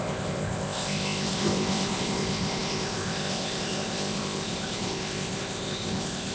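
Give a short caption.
Belt-driven buffing machine running with a steady electric motor hum while a cast aluminium motorcycle hub is pressed against its spinning cloth polishing wheel, giving a rubbing hiss.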